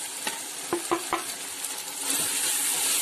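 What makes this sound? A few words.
frying food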